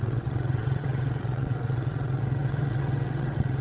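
Small motor vehicle's engine running at a low, steady speed as it rolls across a wooden-plank bridge, its note settling slightly about half a second in.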